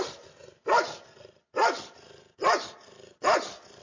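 German Shepherd barking at a steady pace, six loud single barks a little under a second apart.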